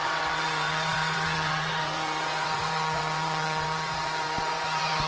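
Arena goal horn blaring steadily over a cheering crowd, signalling a home-team goal.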